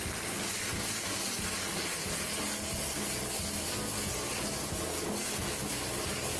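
Fresh spinach leaves sizzling in olive oil in a frying pan as the pan is shaken and tossed over a gas burner, with a steady scratchy rubbing from the leaves and pan.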